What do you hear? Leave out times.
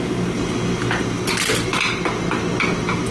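Electric hand mixer being handled and its metal beaters fitted.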